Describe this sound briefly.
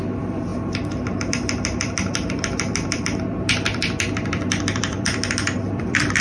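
Mechanical keyboard with Cherry MX Black linear switches on an aluminium plate, top-mounted, with GMK keycaps, clacking under the fingers.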